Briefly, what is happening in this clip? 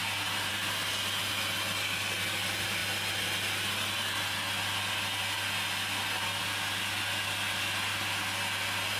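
Hoover Dynamic Rapid 14 washing machine taking in water for the final rinse: a steady rush and hiss of inflowing water with a constant low hum.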